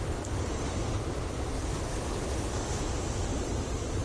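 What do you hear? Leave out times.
Steady wind noise buffeting the microphone, over waves breaking on the beach.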